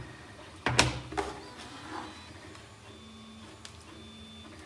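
Metal tins being handled and set down: a sharp knock at the start, a louder clatter of three or four knocks about a second in, then a few light taps.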